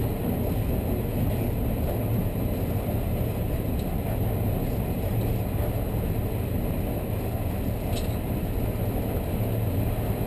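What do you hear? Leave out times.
Class 14 diesel-hydraulic locomotive's Paxman diesel engine running, heard from inside the cab as the locomotive moves slowly.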